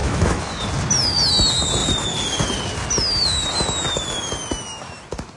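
Fireworks: two whistling rockets, each a falling whistle, about a second and three seconds in, over steady crackling, fading away at the end.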